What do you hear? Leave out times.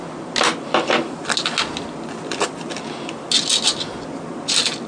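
Small screws and a steel PC case being handled while a power supply is screwed in: irregular sharp metallic clicks and clinks, with a few louder rustling scrapes.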